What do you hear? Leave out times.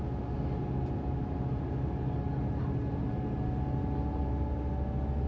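Inside a Scania articulated city bus under way: steady low engine and drivetrain rumble, with tones that drift slowly up and down as the bus changes speed.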